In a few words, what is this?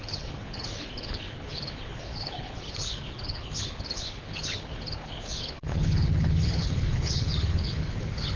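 chirping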